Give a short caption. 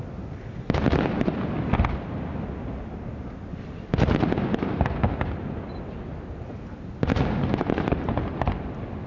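Aerial firework shells bursting.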